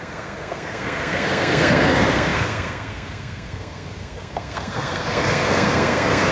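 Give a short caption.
Small waves of a calm sea breaking and washing up a sand beach.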